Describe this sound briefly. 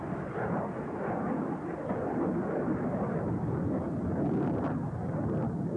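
MiG-17F jet fighter flying past, its turbojet producing loud, continuous jet noise with a ragged crackle at times.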